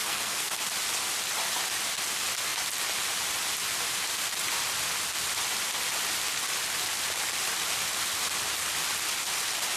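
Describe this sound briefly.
Steady rain: an even hiss with scattered faint drop ticks.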